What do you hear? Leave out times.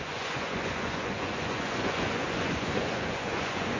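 Aircraft-carrier flight-deck noise: steady rushing wind and jet-engine roar.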